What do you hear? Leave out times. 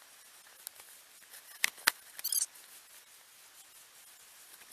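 Handling noise from a small handheld camera.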